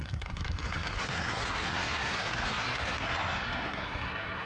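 Aerial fireworks: a sharp pop, then a dense crackling hiss that swells for about two and a half seconds and fades away.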